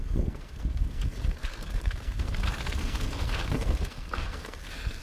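Mountain bike riding down a rough dirt trail: tyres on dirt and rock, with the bike clattering and knocking over bumps and a steady rumble of wind on the microphone.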